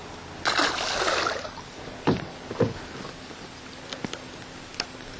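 A splash in the water about half a second in, fading over about a second, then a few sharp knocks and clicks.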